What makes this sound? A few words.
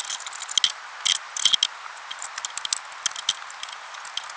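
eating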